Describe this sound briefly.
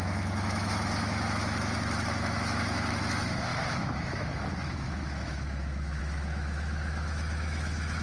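PZL M-18 Dromader's nine-cylinder radial engine running.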